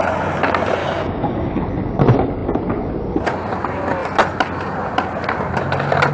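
Skateboards on a concrete skatepark: wheels rolling with a steady rumble and many scattered sharp clacks of boards popping and slapping down, the loudest hit about two seconds in.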